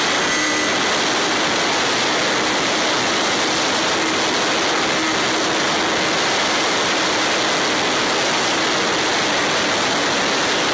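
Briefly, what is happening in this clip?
Bixler 3 RC plane's electric motor and propeller running in flight, recorded by the onboard camera, with a steady hum under loud wind rush.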